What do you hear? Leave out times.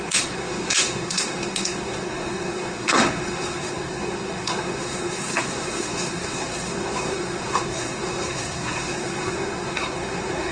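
Clicks and knocks of a screwdriver working against a DVR's sheet-metal case as a screw is driven through the underside.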